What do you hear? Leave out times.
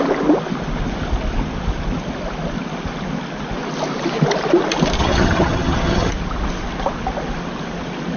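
Shallow river running steadily over a stony riffle, with a few short louder surges of noise.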